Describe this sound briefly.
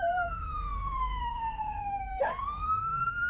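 An ambulance siren wailing in slow rising and falling sweeps, about four cycles, while a dog howls along in short bending cries between the sweeps. A few sharp clicks are heard over it.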